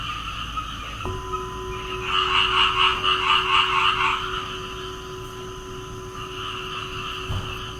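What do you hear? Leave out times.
Frogs croaking in rapid pulsing bursts.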